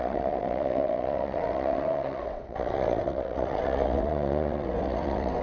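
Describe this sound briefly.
Engines of lifted off-road 4x4s on big tyres revving up and down as they push through deep snow, wheels spinning.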